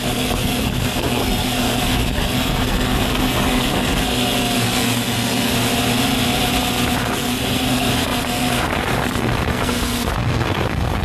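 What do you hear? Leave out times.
Multirotor drone's electric motors and propellers humming steadily, heard from the camera on board.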